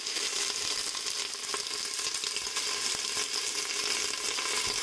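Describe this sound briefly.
Raw chicken pieces sizzling and crackling in hot cooking oil in a stainless steel pot as they are put in to brown. The sizzle grows a little louder as more pieces go in.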